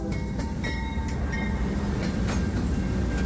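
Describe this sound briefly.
CN freight train passing.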